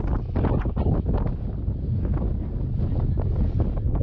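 Wind buffeting the camera microphone, a loud, steady low rumble with uneven gusts.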